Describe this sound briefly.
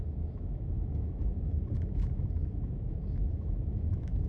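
A car driving: a steady low rumble of engine and road noise.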